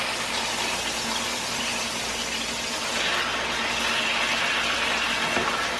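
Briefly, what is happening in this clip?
Boneless chicken thighs frying in hot oil in a nonstick pan, a steady sizzle.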